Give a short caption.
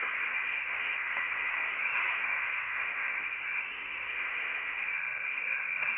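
Steady hiss of the open air-to-ground radio link with no voice on it, narrow like a voice channel, with a thin steady tone and a few faint clicks.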